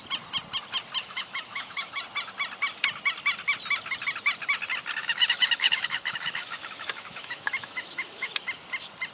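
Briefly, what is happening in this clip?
Southern lapwings (teros) giving their harsh alarm call.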